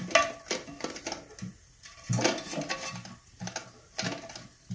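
Irregular light clicks and knocks of plastic fill-valve parts and refill hose being handled against an empty porcelain toilet tank.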